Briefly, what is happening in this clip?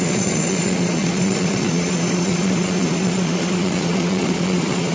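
A steady, unchanging mechanical drone: a strong low hum with a hiss over it.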